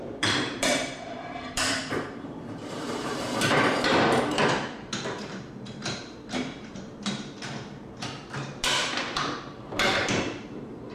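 Homemade wooden Rube Goldberg machine running: marbles roll along the wooden tracks while levers trip and wooden pieces fall, giving a string of sharp, irregular wooden knocks and clacks. A longer rolling rush builds about two and a half to four and a half seconds in, as a marble runs down a track or tube.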